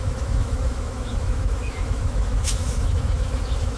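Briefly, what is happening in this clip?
A disturbed honeybee swarm buzzing steadily all around, the bees agitated after being knocked from their branch.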